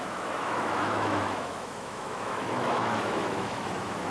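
Motorway traffic noise: a steady rush of tyres and engines that swells twice as vehicles go by.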